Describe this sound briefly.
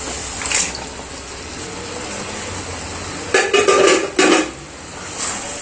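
Cookware clatter as sliced mushrooms, capsicum and onion go into a kadai of frying masala.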